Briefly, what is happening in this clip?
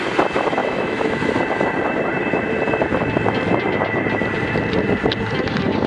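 Steady wind rush on the microphone and tyre and road noise from road bikes rolling on asphalt at about 20 to 30 km/h, with a few sharp clicks.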